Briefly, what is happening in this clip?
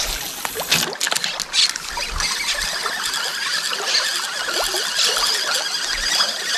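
Riverside ambience.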